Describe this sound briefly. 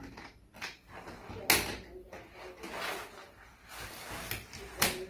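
Light, scattered clicks and knocks of small objects being handled at a child's desk, a few at a time, with faint murmurs of a voice in between.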